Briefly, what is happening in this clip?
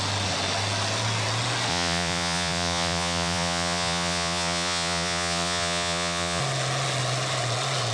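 Diesel engine of an International Harvester hot stock pulling tractor running flat out under load as it drags the weight-transfer sled.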